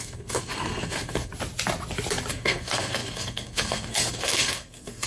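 Plastic wrapper of a charm pack of precut fabric squares crinkling and tearing as it is opened by hand: faint scattered crackles, a few sharper ones about two and a half and four seconds in.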